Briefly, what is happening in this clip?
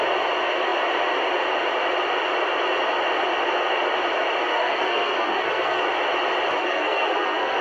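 Steady loud FM receiver hiss from a Yupiteru multi-band receiver tuned to the ISS downlink on 145.800 MHz: open-squelch noise with no station on the channel, as the space station has stopped transmitting between answers.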